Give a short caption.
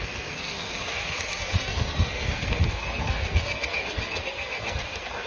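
Running noise of a Bachmann OO-gauge GWR 78xx Manor model locomotive and its coaches rolling past on garden track.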